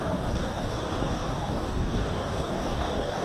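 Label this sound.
sea waves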